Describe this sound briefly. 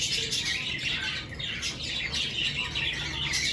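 A flock of budgerigars chattering and chirping, many birds at once in a dense, unbroken chorus.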